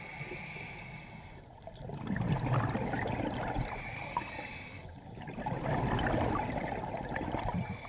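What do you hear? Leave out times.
A scuba diver breathing through a regulator underwater: a hissing inhale through the demand valve.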